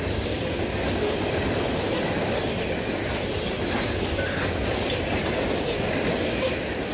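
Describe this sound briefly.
Norfolk Southern freight locomotive's multi-note air horn sounded in three blasts, long, shorter, long, its pitch dropping as the lead engines pass. Before it, the low rumble of the approaching train; after it, the steady clatter of the hopper cars' wheels on the rails.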